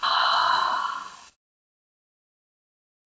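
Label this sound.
breath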